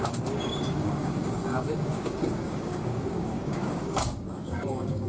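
Diesel engine of a Hino RK8 bus running with the steady rumble and rattle of the cabin, heard from the front of the bus. A few sharp knocks of fittings, the loudest about four seconds in.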